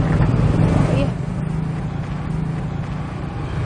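A motor vehicle engine running steadily, a low hum over street background noise, with a faint voice in the first second.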